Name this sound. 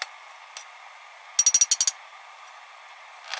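arc welder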